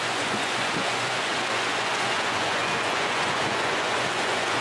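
Steady rushing of wind and choppy sea water, an even noise with no distinct events.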